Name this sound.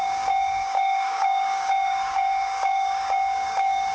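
crossing bell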